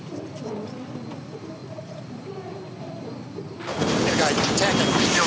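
A man's voice on the race radio channel, the chief umpire's, faint at first. About three and a half seconds in, a sudden loud rush of hiss and wind noise comes in, with voices over it.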